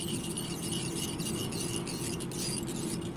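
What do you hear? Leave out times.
Veevus 16/0 tying thread being wound round a fly hook in a vise from a bobbin, squeaking and rasping faintly as it pays out and slides over the shank, building thread up behind the bead. A steady faint hum runs underneath.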